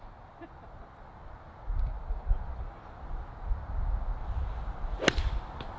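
A golf iron is swung and strikes the ball once near the end with a single sharp crack. Beneath it is a low rumble of wind on the microphone.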